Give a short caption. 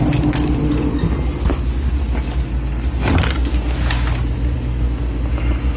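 Refrigerator doors and contents being handled: a few small clicks and rustles.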